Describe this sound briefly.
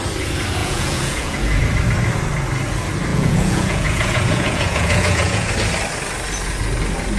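Street traffic: vehicle engines running and passing close by.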